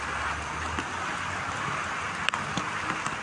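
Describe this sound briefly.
Rain hitting a car's windshield and roof, heard from inside the car: a steady hiss with scattered sharp drop hits over a low rumble from the car.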